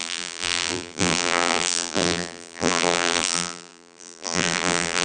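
Paper and plastic packaging rustling and crinkling as it is handled and unwrapped, in several bursts with a brief pause about four seconds in.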